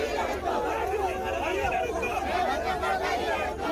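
A crowd of protesters shouting and talking over one another in a dense, unbroken babble of many male voices.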